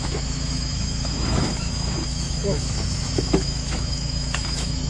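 Steady high-pitched chorus of insects, with a few faint knocks.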